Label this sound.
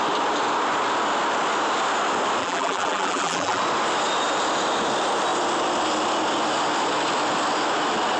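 traffic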